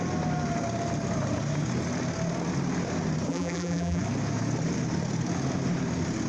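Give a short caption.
Motorcycle engines running hard and steady as the bikes ride round a Wall of Death drum.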